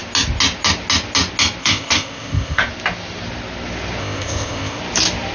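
Rapid, even hammer blows, about four a second, stopping a little over one and a half seconds in, then a couple of single knocks.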